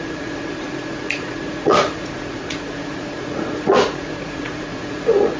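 A dog giving two short, sharp barks about two seconds apart.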